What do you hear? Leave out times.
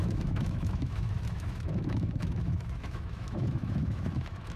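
Heavy rain on a car heard from inside the cabin while driving.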